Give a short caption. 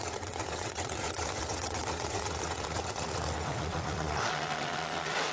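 Drag racing car engines at high revs.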